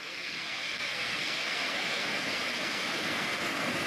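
Surf: a wave building and breaking on a gravel shore. The rush of water swells over the first second and stays loud.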